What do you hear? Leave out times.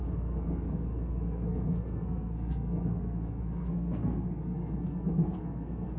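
Cabin noise inside a Nuriro electric multiple-unit passenger train on the move: a steady low rumble of wheels on rail, with scattered sharp clicks and knocks.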